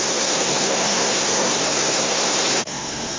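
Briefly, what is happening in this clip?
Waterfall cascading over boulders into a pool: a steady rush of falling water.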